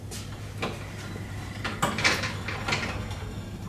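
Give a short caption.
Scattered metal clanks and knocks as a Ford 9-inch rear axle and its leaf springs are handled and shifted under a pickup's frame, over a steady low hum.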